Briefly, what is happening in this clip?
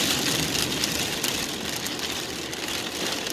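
Steady noise inside a car driving through heavy rain: rain hitting the roof and windshield and tyres running on the wet road, with the engine running underneath.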